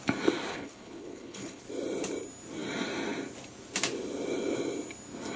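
A person breathing heavily close to the microphone, about five slow breaths, while a camera lens is handled and set on the case's foam lining, giving a few light clicks and knocks; the sharpest knock comes about three and a half seconds in.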